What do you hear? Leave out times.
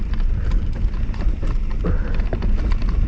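Mountain bike running down a dry dirt trail: wind buffeting the microphone with a steady low rumble, over a continuous clatter of small clicks and knocks from the bike rattling over bumps.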